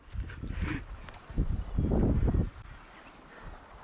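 Gusts of wind buffeting the microphone, mixed with rumbling handling noise, loudest between about one and a half and two and a half seconds in, then easing off.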